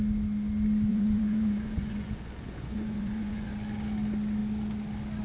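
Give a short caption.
Steady drone of construction-machinery engines over a low rumble.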